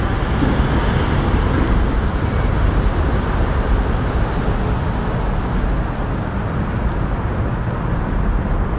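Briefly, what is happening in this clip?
Steady rumble of road traffic, a continuous low noise with no distinct events.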